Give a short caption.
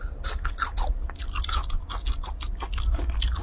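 Close-miked eating of crispy golden-brown fried balls: repeated sharp crunches of the crust as it is bitten, and chewing. A steady low hum sits underneath.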